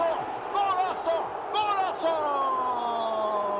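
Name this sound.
commentator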